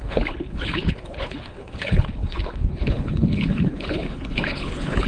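Water lapping and splashing against the side of a fishing boat, with irregular small splashes as a musky lure is drawn through the surface alongside the hull.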